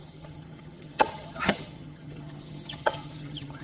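Wooden planks and poles being handled and knocked together, with three sharp knocks about a second in, half a second later and about three seconds in, over a steady high-pitched whine.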